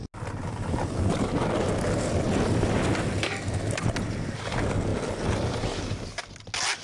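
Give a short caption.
Skateboard wheels rolling on a concrete skatepark, with sharp clacks of the board popping and landing, across several cut-together clips.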